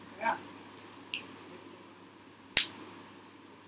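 Four sharp clicks, spaced irregularly, the loudest about three seconds in, with a brief spoken 'yeah' near the start.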